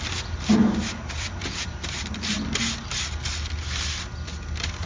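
A flat paintbrush stirring thinned, watery paint on a ceramic plate: a run of short, irregular brushing and scraping strokes as the bristles drag across the plate.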